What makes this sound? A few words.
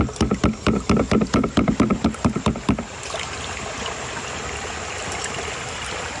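gold pan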